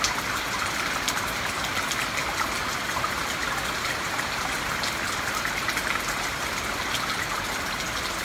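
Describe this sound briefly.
Steady rain falling, with scattered individual drops heard as sharp ticks.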